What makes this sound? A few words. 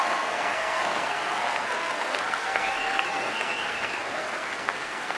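crowd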